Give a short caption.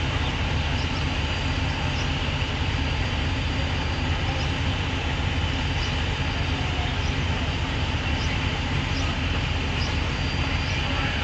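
A running engine drones steadily with a high whine, wavering slightly in pitch.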